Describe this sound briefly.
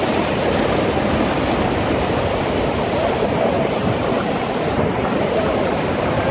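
River-fed water pouring from inlet pipes and splashing into a concrete fish tank: a steady rushing splash that eases slightly in the later part.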